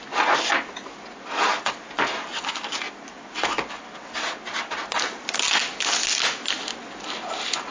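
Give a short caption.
Small parts being handled on a workbench: thin plastic packaging crinkling and tearing in irregular bursts.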